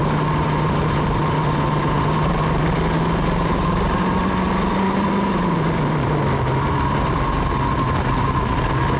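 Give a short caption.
A Mini ROK racing kart's 60 cc two-stroke engine heard onboard at race speed.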